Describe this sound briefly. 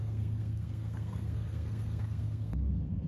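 Outdoor seaside ambience picked up by a phone microphone: small waves washing against shoreline rocks under a steady low drone.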